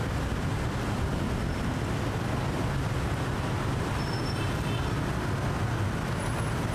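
Steady road traffic noise, an even rumble of passing engines and tyres with no single vehicle standing out.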